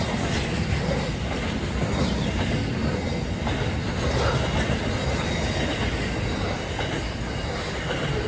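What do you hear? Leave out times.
SCT intermodal freight train's container flat wagons rolling past: a steady rumble and clatter of wheels on the rails, with short wheel squeals now and then.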